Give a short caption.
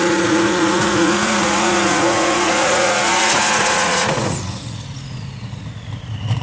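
Competition pulling vehicle's engine running loud at full throttle under load, its pitch climbing and dipping.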